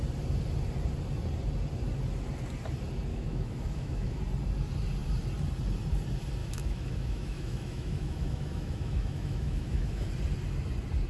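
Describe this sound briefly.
Steady low rumble of a car driving on a wet road, heard from inside the cabin: the running engine and tyres on wet pavement.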